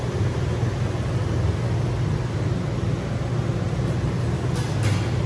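Steady low hum of running ventilation and refrigeration machinery, with one short noise about four and a half seconds in.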